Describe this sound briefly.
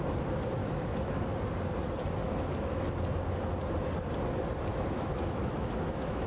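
Steady rumble and hum of a moving walkway running through an underground station passage, with a faint steady tone above it.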